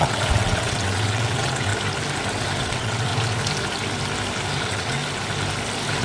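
Chicken karahi cooking in an aluminium karahi, its oily gravy sizzling with a steady hiss and a low hum underneath.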